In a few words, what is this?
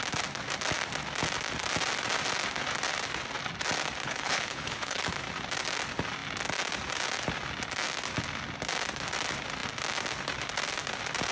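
firework cake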